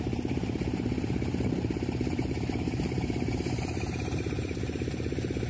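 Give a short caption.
Motorised paddy thresher (marai machine) running steadily as crop is fed through it, its small stationary engine and threshing drum going continuously. A faint steady high tone sits over the machine noise.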